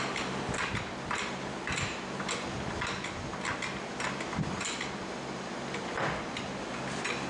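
Hydraulic floor jack being pumped up to take the weight of a minivan sliding door: a run of sharp metallic clicks and clanks, about two a second at first, then more spaced out.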